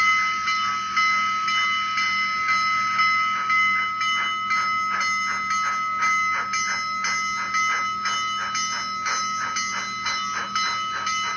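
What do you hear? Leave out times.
N scale Athearn Union Pacific Challenger with an ESU LokSound V5 micro decoder playing the UP Challenger steam sound file through its small sugar-cube speakers.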